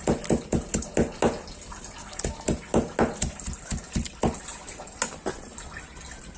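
Meat cleaver chopping whole raw fish, bones and all, on a wooden chopping board to mince it. Quick chops, about four a second at first, then slower and more irregular, dying out about five and a half seconds in.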